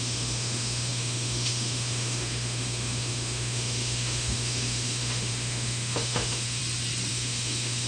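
Steady low hum and hiss of background room noise, with a few faint light knocks.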